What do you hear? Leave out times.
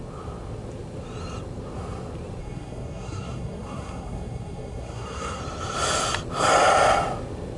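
A person breathing close to the microphone: soft, even breaths.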